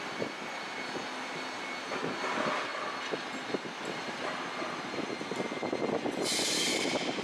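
MTR South Island Line S-train electric multiple unit pulling slowly into the station, wheels on the rails giving many clicks and knocks that grow louder as it nears. A short high hiss comes about six and a half seconds in.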